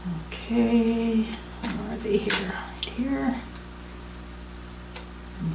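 A woman humming a few short notes to herself, one held steady for about half a second, with a couple of sharp clicks from handling her tools in between.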